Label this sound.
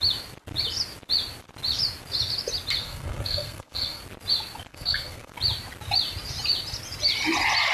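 chirping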